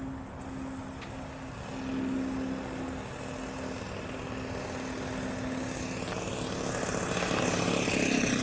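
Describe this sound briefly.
Saito 1.00 four-stroke glow engine of an RC P-40 model, fitted with a Keleo exhaust, running at low throttle on landing approach.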